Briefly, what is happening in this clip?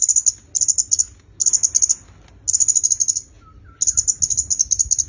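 Caged kemade kepala merah (red-headed kemade) songbird singing.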